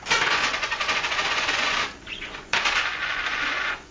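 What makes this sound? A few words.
coins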